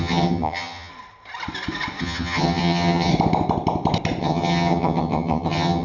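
Coolster 110 pit bike's small single-cylinder four-stroke engine starting. It sputters and nearly dies about a second in, catches, revs hard, then settles to a steady idle near the end. The riders take the stumbling for the engine not getting enough air through the snorkel tube fitted to its intake.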